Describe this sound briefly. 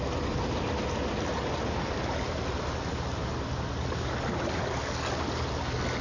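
Small sea waves washing and splashing against the rocks of a stone jetty, a steady wash of water noise.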